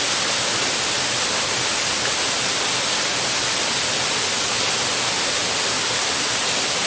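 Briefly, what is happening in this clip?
Waterfall's steady rushing of falling water, an even hiss that never changes.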